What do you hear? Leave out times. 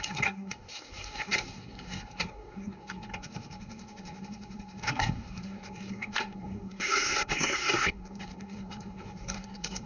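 Parts of a cassette mini stereo being handled and taken apart: scattered light clicks and knocks of plastic and metal.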